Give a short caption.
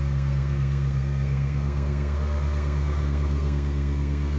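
Ferrari 360 Modena's 3.6-litre V8 idling steadily at the exhaust, with no revving.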